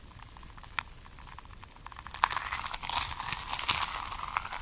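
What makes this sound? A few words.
gel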